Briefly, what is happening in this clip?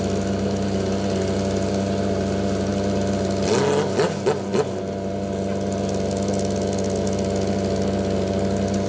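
Drag-racing motorcycle engines.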